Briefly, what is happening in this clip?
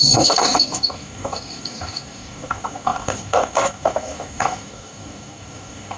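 A kitten at play: faint, scattered rustles and light taps from a crumpled paper-like sheet and a swinging hanging toy, coming in short clusters.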